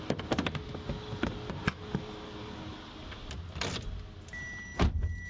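Handling noises of a small electric car (Fiat 500e) being unplugged from its charger and got into: clicks and knocks, the loudest thud a little past four and a half seconds in. A steady high beep from the car sounds over about the last second and a half.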